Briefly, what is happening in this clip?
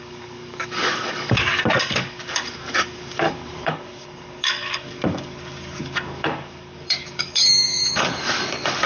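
Clicks, scrapes and rubbing of a hand unthreading a loosened 17 mm oil drain plug from the underside of a car, over a faint steady hum.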